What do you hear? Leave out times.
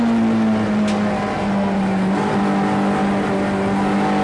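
MG ZR 105 race car's 1.4-litre four-cylinder engine running at high revs under load.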